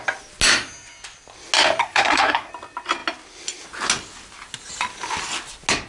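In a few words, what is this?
hammer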